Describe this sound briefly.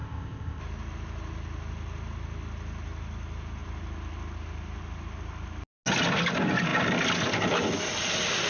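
Yanmar mini excavator's diesel engine running steadily as it works a gravel pile.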